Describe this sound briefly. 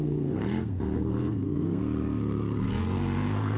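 Sur-Ron electric dirt bike ridden hard on a dirt track while chasing a modified Power Wheels 4x4, the drive pitch rising and falling again and again with throttle and speed.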